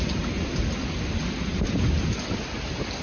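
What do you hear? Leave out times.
Constant rolling thunder rumbling under steady rain.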